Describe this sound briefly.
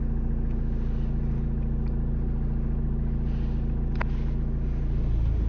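Car engine heard from inside the cabin, running with a steady low hum.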